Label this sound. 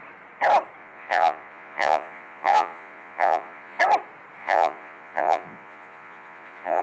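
dog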